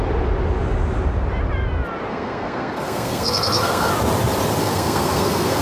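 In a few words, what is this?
outdoor ambience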